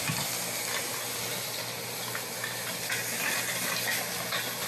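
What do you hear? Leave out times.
A remote-control cart's two electric wheel motors running with a faint steady hum as it drives over grass, with scattered crackling from the tyres rolling over grass and dry leaves.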